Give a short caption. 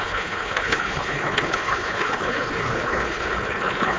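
Garden-scale model train running along its track: a steady rolling hum of motor and wheels on the rails.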